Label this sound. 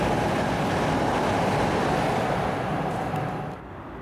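train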